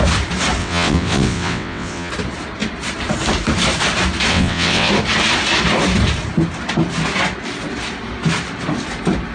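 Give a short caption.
Pit bull-type puppies scrabbling at a plywood pen wall: claws scratching and knocking on the wood in irregular strokes, with small animal noises now and then.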